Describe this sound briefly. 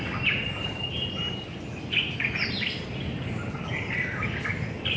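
Several wild birds calling together: a dense chatter of short overlapping chirps.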